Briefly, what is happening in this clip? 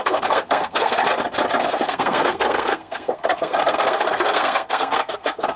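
Chisel and spatula scraping stripper-softened paint off a Mazda RX-7 FD3S fender: rapid, irregular rasping strokes.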